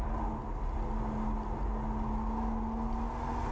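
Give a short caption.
BMW M140i's tuned turbocharged straight-six, with a BCS valved exhaust, pulling under acceleration, heard from inside the cabin with heavy road and tyre rumble; the engine note rises slowly and steadily.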